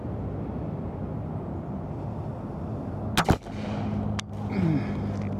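A single .357 Magnum shot from a Henry Big Boy lever-action rifle, about three and a half seconds in. Smaller clicks follow as the lever is worked to eject the spent case and chamber the next round. Steady background noise runs underneath.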